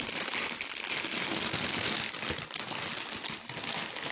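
Plastic packaging wrap crinkling and rustling as it is pulled off and crumpled by hand, a continuous run of small crackles.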